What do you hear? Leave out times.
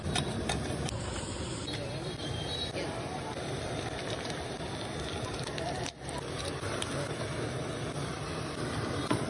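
Busy street ambience at a roadside food stall.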